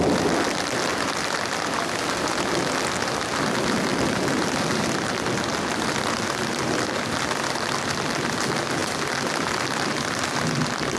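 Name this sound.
rain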